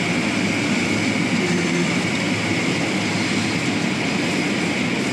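Automatic car wash heard from inside the car: spinning cloth wash strips and brushes sweeping over the body under water spray, a steady rushing noise over a constant machine hum.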